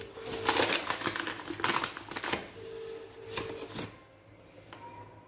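Plastic bag of rice flour rustling and crinkling as a small cup is pushed in to scoop flour and tipped into a plastic bowl, in three or four short bursts that die away near the end.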